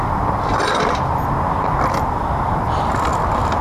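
Steady outdoor noise with low wind rumble on the microphone. A short breathy sound comes about a second in, and two faint clicks follow around the two-second mark.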